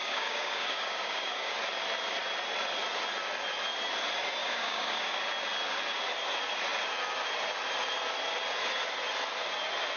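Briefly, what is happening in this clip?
Rotary polisher with a foam pad running continuously against a car's painted panel, machine-cutting a scratch with cutting compound. Its motor gives a steady high whine that wavers a little in pitch.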